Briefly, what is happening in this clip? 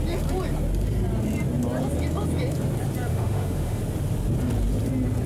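Nissan Diesel RM bus's FE6E 6.9-litre six-cylinder diesel heard from inside the cabin, pulling away with its pitch rising.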